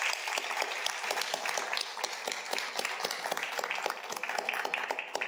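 Audience applauding: many hands clapping in a dense, steady patter that dies away at the very end.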